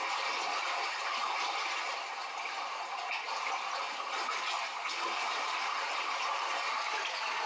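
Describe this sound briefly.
Steady rushing, water-like noise, like running or bubbling water, with no clear rhythm or pitch.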